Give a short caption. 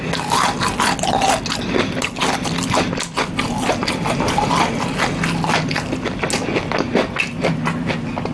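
Close-miked crunching and chewing of crisp deep-fried breaded pork cutlet (donkatsu): many sharp, irregular crunches as the fried crust is bitten and chewed.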